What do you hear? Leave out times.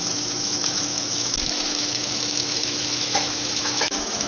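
Alaskan salmon burger patty sizzling steadily in a nonstick frying pan, with a few small pops and a faint steady hum underneath.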